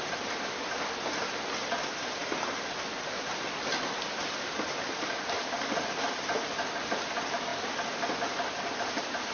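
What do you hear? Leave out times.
Steady rain hitting a roof: an even hiss of countless small drop hits.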